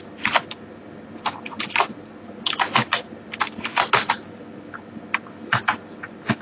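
Typing on a computer keyboard: separate keystrokes that come in irregular small clusters, with short pauses between them.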